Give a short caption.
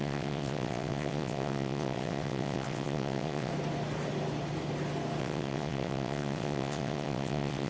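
Commercial coin-op washers running mid-cycle, giving a steady low machine hum that does not change.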